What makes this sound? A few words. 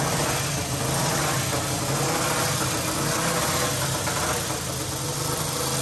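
motorcycle engine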